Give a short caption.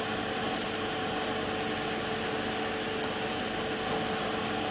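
Steady whir of an electric fan or blower with a constant hum, unchanging throughout.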